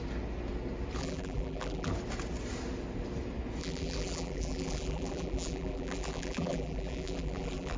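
Utility knife slicing through packing tape on a cardboard box, with scattered scrapes and rustles of the cardboard as it is handled. A louder knock of the box comes about six seconds in.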